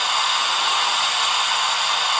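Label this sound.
model locomotive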